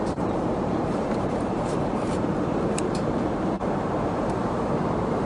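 Steady rushing cabin noise inside a Boeing 777-300ER airliner, with a few faint clicks as a seat's fold-out tray table is pulled from its armrest compartment.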